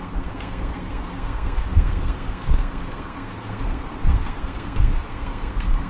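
Irregular light clicking of a computer keyboard and mouse while working at the computer, with a few low thumps over a faint steady hum.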